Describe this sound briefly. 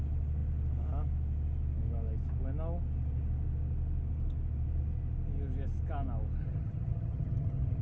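Tractor engine heard from inside the cab, working hard while pushing a front-mounted spiked roller to compact a silage clamp.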